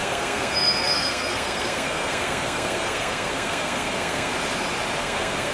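Cabin noise heard from the rear of a NJ Transit NABI 40-SFW bus, with its Cummins ISL9 diesel engine running and the bus rolling slowly. A brief high-pitched squeal comes about a second in.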